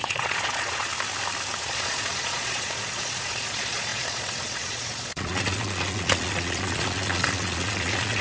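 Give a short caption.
Mackerel pieces frying in a pan of hot oil.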